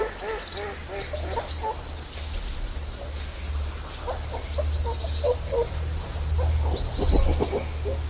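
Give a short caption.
Birds calling.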